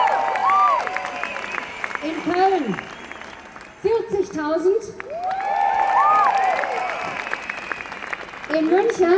speaker announcing numbers of anti nuke protesters in germany. 90000 in berlin, the numbers laters rise up to 120000